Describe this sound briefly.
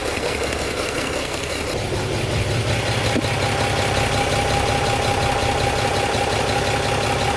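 Overhauled 230 hp Mercedes marine diesel engine running loud in an engine room during a gearbox test, with a steady whine riding over the engine.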